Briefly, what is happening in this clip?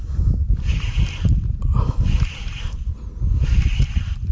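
Small spinning reel (Seahawk Shujitsu SE 800) being cranked in four short bursts while a fish is reeled in on a bent ultralight jigging rod, over a steady low rumble.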